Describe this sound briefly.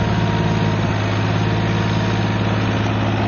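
John Deere 5042 D tractor's three-cylinder diesel engine running steadily under load while pulling a ten-tine cultivator through sandy soil.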